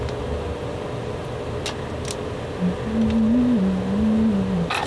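Pizza toppings going on in a small galley over a steady low hum: a few light clicks of jars and utensils, and a low wavering tone through the second half. Near the end a seasoning jar starts rattling as it is shaken over a pizza.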